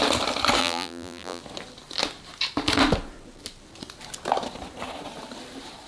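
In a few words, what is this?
card packs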